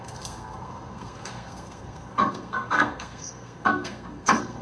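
Ratchet strap hardware knocking and clinking against a pickup's metal rack while a vending machine is strapped down: about five short knocks in the second half.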